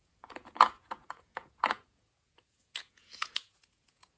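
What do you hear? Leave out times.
Small clicks and taps of a Rouge Dior lipstick refill being pulled out of and pushed into its metal lipstick case.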